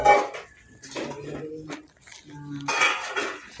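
A fork clinking and scraping against a plate in a few irregular knocks, the sharpest just after the start and another clatter about three seconds in.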